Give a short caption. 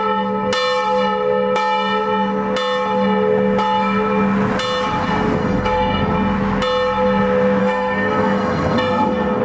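Church tower bells swinging and ringing.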